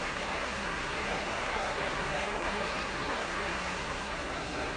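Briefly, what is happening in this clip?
A 13-horsepower high-pressure sewer jetter's engine running steadily under load while its hose jets water through a blocked drain line.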